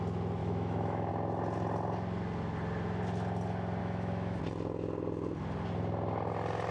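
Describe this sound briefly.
A Harley-Davidson Road Glide Special's Milwaukee-Eight V-twin engine and exhaust running at street cruising speed, heard from the rider's seat.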